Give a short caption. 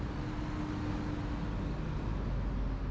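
Steady city street traffic: cars and trucks running and passing along the road, with a low engine hum throughout.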